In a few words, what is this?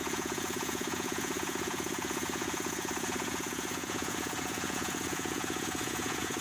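diesel generator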